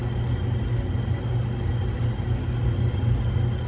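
Steady low hum with a couple of faint, thin high tones above it: the background noise of a small room.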